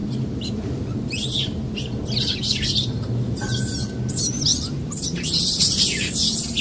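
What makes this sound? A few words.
macaque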